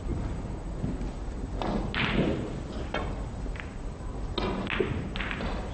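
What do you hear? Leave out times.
Snooker shot.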